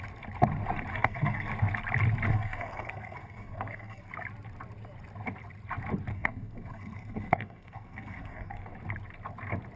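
Water rushing along the hull of a 29er skiff under sail, louder in the first few seconds, with wind on the microphone. A couple of sharp knocks from the boat's fittings, one early and one about seven and a half seconds in.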